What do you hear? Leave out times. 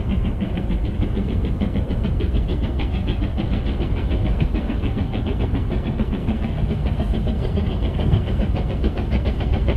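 Steam-hauled train running along the line.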